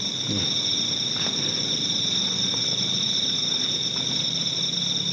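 Night insects calling steadily in a chorus, a continuous high-pitched trill at two pitches.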